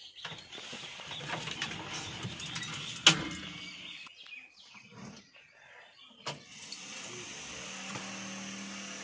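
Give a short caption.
Clicks, knocks and rattles of a JCB 3DX backhoe loader's cab door latch and handle being worked and an operator climbing into the cab.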